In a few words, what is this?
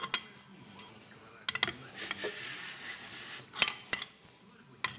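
metal tools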